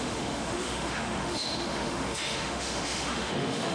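Dense clattering of forging presses at work in a hot-forging shop: metal clanks and knocks over a steady low machinery hum, with a couple of sharper knocks in the middle.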